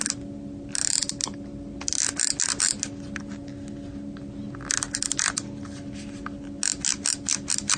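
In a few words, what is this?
electric razor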